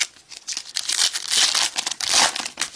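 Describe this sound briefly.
Hockey trading cards handled by hand.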